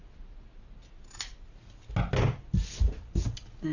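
Scissors snipping off ribbon and linen-thread ends: a single snip about a second in, then a quick run of sharper snips and knocks over the next second and a half.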